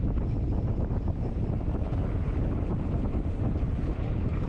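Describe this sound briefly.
Steady wind buffeting the rider's camera microphone while riding a mountain bike, a constant low rumble with no breaks.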